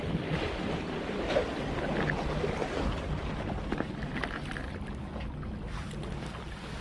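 Strong wind buffeting the microphone, over the wash of the sea against the rocks, with a few short clicks.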